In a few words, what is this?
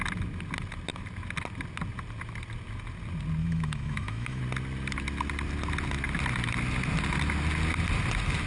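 motorcycle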